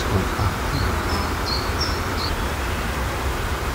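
Steady low hum and faint hiss, with a quick run of about half a dozen short high-pitched chirps in the first two and a half seconds.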